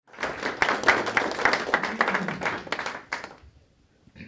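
Audience applauding, many hands clapping at once, starting just after the start and dying away after about three seconds.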